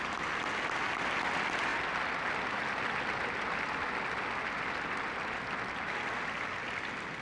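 Audience applauding, with a man's close, sharp hand claps near the microphone at about four a second over the first two seconds. The applause fades near the end.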